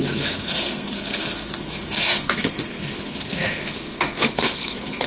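Cutlery clicking against a plate and bowl while eating: a handful of short, sharp clicks, mostly in the second half.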